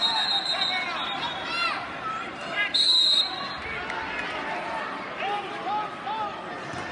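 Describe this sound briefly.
Crowd voices and shouting in a large arena throughout.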